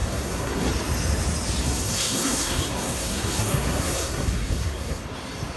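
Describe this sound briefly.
A train passing on the rails.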